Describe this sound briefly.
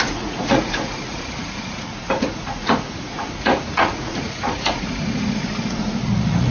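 Scattered light clicks and taps of metal and plastic parts being handled at a scooter's front wheel hub as the speedometer cable drive is set in and turned by hand.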